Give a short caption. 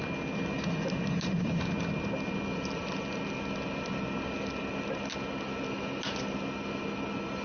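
Freshly cut vinyl being weeded by hand: light handling and peeling of the vinyl, with scattered sharp clicks, over a steady faint hum.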